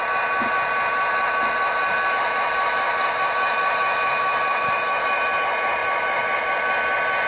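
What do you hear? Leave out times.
Class 67 diesel engine sound played by an N gauge model locomotive's DCC sound decoder through its small speaker: a steady engine note with a few high held tones.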